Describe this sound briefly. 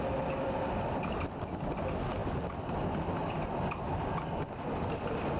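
Inside a moving Scania K93CRB single-decker bus: its rear-mounted 9-litre six-cylinder diesel engine running under way, with road noise and interior rattles. The steady tones in the engine and drivetrain note change pitch a few times.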